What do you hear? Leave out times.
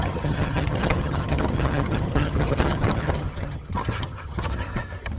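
Nukeproof Mega 290 enduro mountain bike descending a rough, rooty dirt trail.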